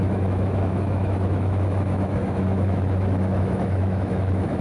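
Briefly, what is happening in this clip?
Light airplane's piston engine and propeller at takeoff power, heard inside the cockpit as a loud, steady low drone through the takeoff roll and into the climb.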